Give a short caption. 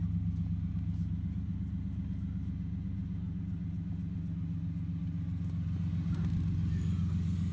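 Chevrolet pickup's V6 engine idling steadily, freshly started.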